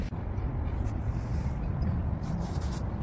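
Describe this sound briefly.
A paintbrush scrubbing a diluted biocide patio cleaner onto a concrete paving slab, a run of repeated scratchy strokes through most of the stretch.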